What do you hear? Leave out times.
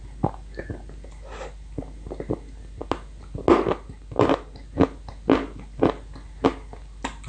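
Close-up crunching and chewing of dry edible clay chunks.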